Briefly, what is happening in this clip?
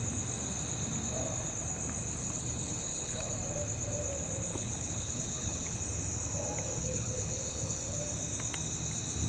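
Night insects trilling steadily in a high, finely pulsing chorus, with a few faint ticks.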